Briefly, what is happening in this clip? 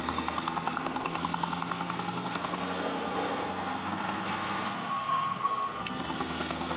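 Scania 164 480's V8 diesel engine heard from inside the cab, pulling under load with its pitch climbing through the gears.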